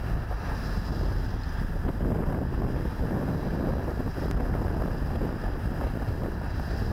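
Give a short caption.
Wind buffeting the microphone: a steady, low rushing rumble.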